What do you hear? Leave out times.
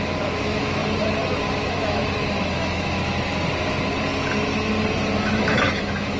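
Hydraulic excavator's diesel engine running steadily.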